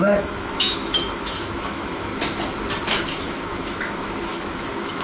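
Eating sounds at a meal: scattered wet clicks and smacks of chewing chicken feet and of fingers working food on plates, over steady background noise.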